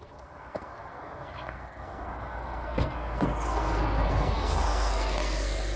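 A BMW E46 car door's handle and latch clicking twice, about two and a half seconds in, as the front door is pulled open, over a rushing noise and low rumble that build and then ease.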